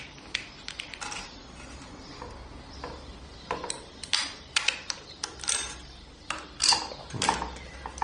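Irregular clicks and taps of plastic and small metal parts as the plastic head of a hand-held tape-tying tool is pried open with a pocket knife and taken apart on a table, the clicks coming thicker in the second half.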